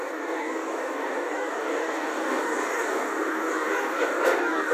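Volvo crawler excavator's diesel engine running steadily under load as the machine swings and lifts a bucket of earth. Near the end come a few knocks as the earth drops into the tipper truck's body.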